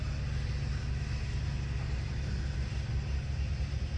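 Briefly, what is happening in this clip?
Caterpillar C7 7.2-litre inline-six turbo diesel of a Chevrolet C6500 truck idling steadily.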